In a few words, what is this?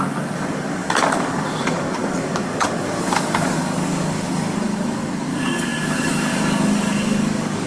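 background noise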